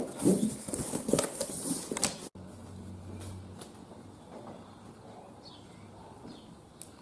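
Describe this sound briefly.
A cardboard box being opened and unpacked by hand: cardboard flaps and packaging rustling, crinkling and scraping in quick irregular bursts.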